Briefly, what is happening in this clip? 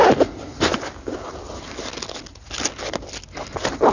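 Gloved hands handling and packing away a nylon organizer pouch with a clear window: bursts of fabric rustling and crunching, with short clicks and scrapes.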